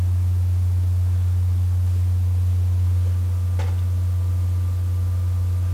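A steady, loud low hum, one deep unchanging tone, with a faint click about three and a half seconds in; it cuts off abruptly at the end.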